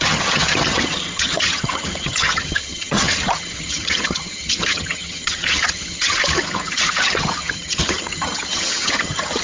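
Shallow forest stream trickling and sloshing over stones and leaf litter, with irregular crackles and taps throughout.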